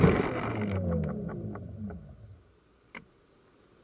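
Electric RC airplane rolling to a stop on grass after landing: the rushing noise of the rollout fades, and the motor and propeller spin down in a falling whine with a few light ticks. About three seconds in there is one sharp click, then near silence.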